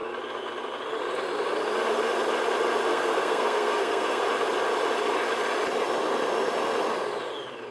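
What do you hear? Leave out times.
Electric stand mixer switched on with a click.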